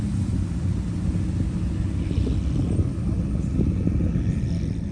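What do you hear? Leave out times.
Engine noise.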